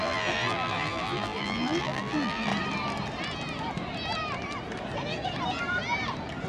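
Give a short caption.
Many excited, high-pitched voices shouting and cheering at once, overlapping calls that mark a goal just scored from a long free kick.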